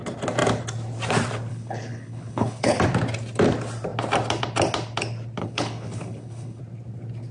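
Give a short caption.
Flathead screwdriver prying plastic clips off a Volkswagen Golf R's plastic underbody cover: scattered clicks, taps and plastic knocks.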